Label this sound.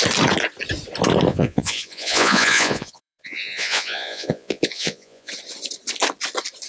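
footsteps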